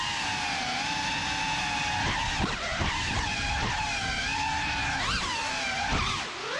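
GEPRC Cinelog 35 cinewhoop's motors and ducted propellers whining, the pitch rising and falling with the throttle as it manoeuvres. Near the end the whine drops briefly, then surges sharply.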